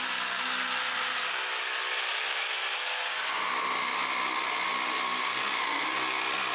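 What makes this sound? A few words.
jigsaw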